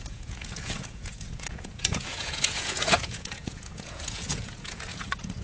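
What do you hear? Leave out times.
Dry twigs and brush crackling and snapping as they are handled, along with a small wood fire crackling and gravel crunching.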